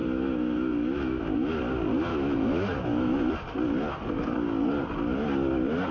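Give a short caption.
Two-stroke 300 cc enduro motorcycle engine revving up and down under shifting throttle, with short knocks and clatter from the bike over rough ground.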